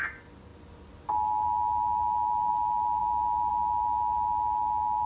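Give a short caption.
Emergency Alert System broadcast over a TV.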